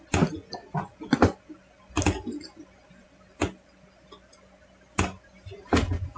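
Computer mouse button clicks, single and in quick pairs at irregular intervals, more of them close together near the end.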